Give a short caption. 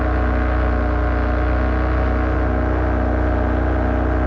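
Paramotor engine and propeller running steadily in flight, an even drone that holds the same pitch and level throughout.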